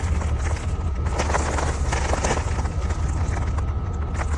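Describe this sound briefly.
Irregular rustling and crunching from someone moving and handling things in a vegetable garden: footsteps and contact with plants and soil.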